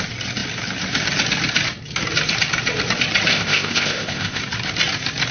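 Wire balloon whisk beating a liquid custard mix of eggs, cream and condensed milk in a stainless steel bowl: rapid, even strokes of the wires clicking against the metal, with a brief pause about one and a half seconds in.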